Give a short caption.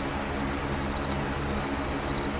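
Steady ambient background of low rumble and hum.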